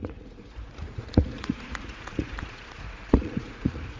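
Audience applauding, a light steady patter of clapping, with two dull thumps about one and a half seconds in and again near the end.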